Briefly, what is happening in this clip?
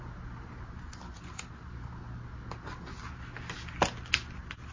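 Hands working paper and stationery for journal decorating.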